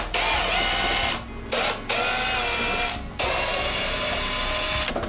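Cordless drill/driver running in three spells of about one to two seconds and one short blip, the motor whine steady within each run, spinning out the Phillips screws of a headlight housing.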